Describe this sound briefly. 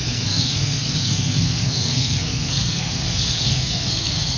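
Insects chirping steadily: a fast, high-pitched pulsing trill with scattered shorter chirps, over a low steady rumble.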